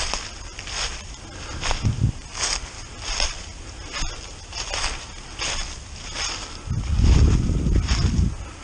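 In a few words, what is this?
footsteps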